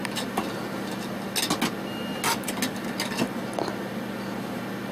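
Scattered light taps and clicks of cats playing and scrambling after a toy, a quick cluster of them about one and a half seconds in, over a faint steady hum.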